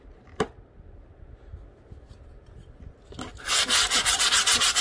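Something rubbed quickly back and forth across the diamond-roughened glass screen of a broken phone, a fast scratchy scraping that starts about three and a half seconds in. Before it there is a single light click.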